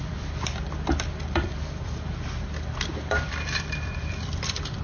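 Light metallic clinks and knocks as the cylinder head of a BMW HP4 race engine is worked loose and lifted off the block. There are about five separate knocks, the loudest a little over three seconds in, followed by a brief metallic ring.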